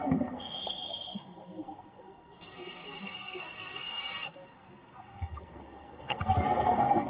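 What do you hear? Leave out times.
Scuba diver breathing through a regulator underwater: a hiss on each inhale, alternating with two stretches of exhaled bubbles gurgling and rumbling.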